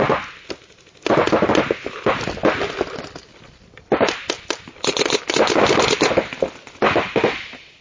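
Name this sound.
paintball marker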